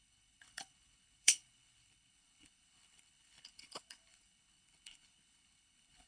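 A few light clicks and taps of plastic makeup tubes and jars against glass baking dishes, the sharpest about a second in. A quick run of small clicks follows around three and a half seconds in as a small jar of loose pigment is opened.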